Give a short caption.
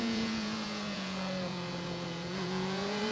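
Sport motorcycle's engine heard from onboard over rushing wind. The revs fall as the bike brakes hard from high speed and stay low through a slow corner.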